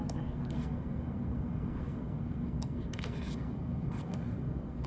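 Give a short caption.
Glossy pages of a photo book being turned by hand: short paper swishes and light clicks.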